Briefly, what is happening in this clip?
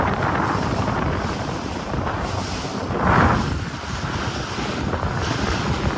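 Wind buffeting the microphone on a moving motorboat, over a steady low rumble of the engine and water rushing past the hull.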